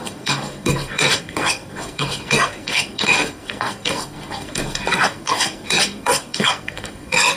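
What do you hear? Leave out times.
Metal spoon scraping and clinking against a ceramic bowl in short, repeated strokes as banana is mashed.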